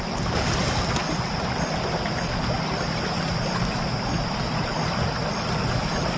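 Small creek running: a steady, even rush of flowing water, with a thin steady high-pitched tone above it.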